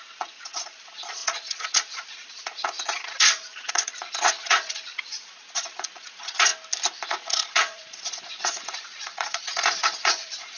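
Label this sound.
hammer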